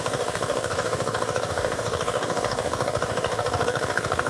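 5 hp air-cooled engine of a walk-behind power weeder (mini tiller) running steadily under load while its tines work the soil, with rapid, even firing pulses.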